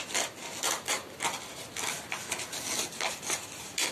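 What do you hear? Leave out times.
Scissors cutting paper in many short snips, irregularly spaced.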